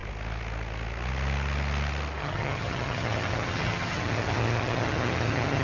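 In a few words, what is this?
paramotor engine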